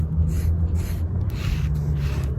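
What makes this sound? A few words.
dog brush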